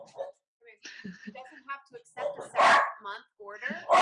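A dog barking a few times, the loudest bark about three seconds in, over quieter talk.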